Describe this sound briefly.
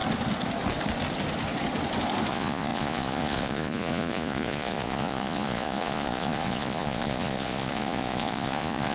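Motorised Lego toy train running on plastic track.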